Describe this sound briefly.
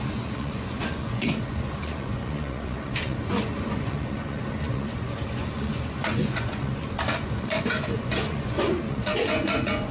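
Steady low roar of a gas wok burner under the sound of a steel ladle clinking and scraping against a wok as stock and sauce are stirred and simmered. The knocks come at scattered moments.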